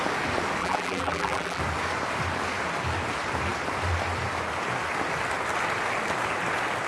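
A large seated audience applauding steadily, many hands clapping together.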